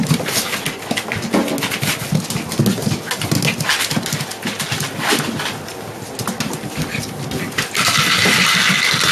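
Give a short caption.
Puppies playing: dog sounds over many small clicks and scuffles of paws and toys on a parquet floor.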